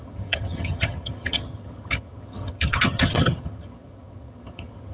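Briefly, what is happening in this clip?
Computer keyboard typing in several short bursts of key clicks with quiet gaps between.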